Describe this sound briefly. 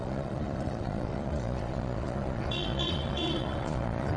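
A tram's warning horn beeping four short, high-pitched times, the last the loudest, at a dog standing on the tracks in front of it, over steady low street noise.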